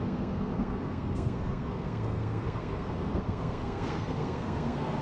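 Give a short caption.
Rubber-tyred metro train approaching through the tunnel and pulling into the station.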